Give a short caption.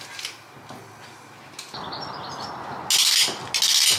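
Footsteps crunching on a gravel path: three separate steps.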